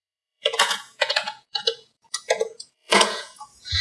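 Typing on a computer keyboard: a string of separate keystrokes, the loudest a little after three seconds in.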